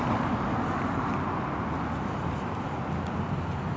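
Steady hum of road traffic with no distinct vehicle standing out.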